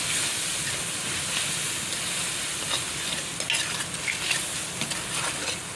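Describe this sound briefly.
Bitter gourd, onion and green chilli masala sizzling in hot oil in a metal wok while a spoon stirs in freshly added powdered spices. A few sharp clicks and scrapes of the spoon against the pan break through the steady sizzle.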